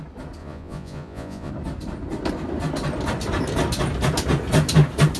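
Train wheels clattering over rail joints in a steady rhythm of about four clicks a second, growing louder as another train passes close alongside on the adjacent track.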